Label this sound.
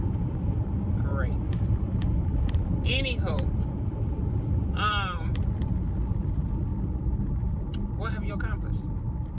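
car interior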